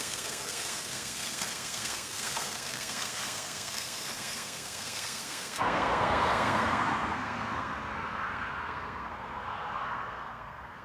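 Fountain water splashing as a steady hiss. About five seconds in it cuts abruptly to a Volkswagen e-Golf electric car passing close by, only tyre and wind noise, dying away over several seconds.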